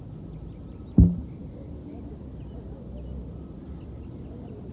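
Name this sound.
thump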